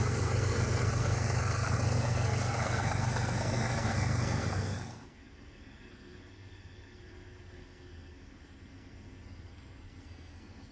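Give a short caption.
Norfolk Southern freight train passing close by: a loud, steady rumble and rattle of the rail cars on the track.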